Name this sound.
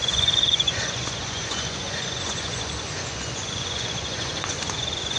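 insects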